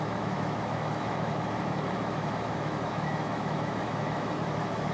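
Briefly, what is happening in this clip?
Crane engine running steadily, an even low drone.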